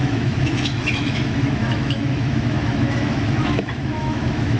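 Steady low hum of a Korean BBQ table's overhead exhaust fan, with meat sizzling on the tabletop grill and a few faint clicks.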